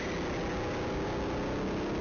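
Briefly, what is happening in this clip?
Go-kart's motor running hard through laps, its pitch rising as it speeds up and dipping as it slows for corners, several times over.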